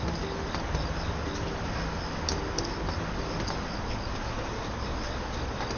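Insects chirping steadily in a high, continuous trill with faster pulsing beneath it, over a low steady rumble.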